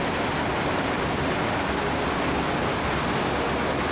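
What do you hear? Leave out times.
Steady, loud rushing noise at the stern of the SS Badger, where the ship's wake churns white behind it.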